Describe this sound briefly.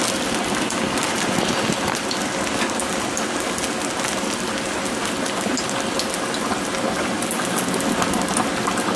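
Egg-battered chiles rellenos frying in hot oil in a skillet: a faint, steady sizzle with many small scattered pops and crackles.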